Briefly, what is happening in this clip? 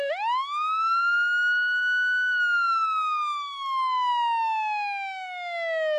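Wail siren: a tone that rises quickly.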